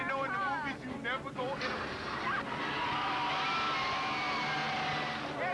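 Riders in a boat screaming and yelling, their cries swooping up and down for about two seconds. Then a steady rushing noise comes in, with long drawn-out screams held over it, and the voices break off near the end.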